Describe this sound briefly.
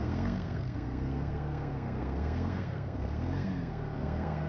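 ATV engine running at low trail speed, its pitch rising and falling again and again as the throttle is worked over rough ground, with a thin high whine on and off.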